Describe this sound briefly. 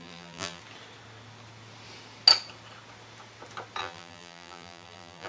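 Scattered sharp metal clinks and taps from steel tooling being handled at a milling machine.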